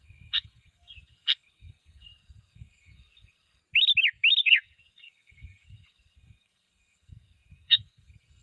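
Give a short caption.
Sooty-headed bulbul calling.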